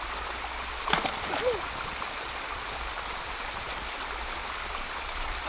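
Steady rushing of a stream, with a small waterfall spilling into it, and a brief knock about half a second in.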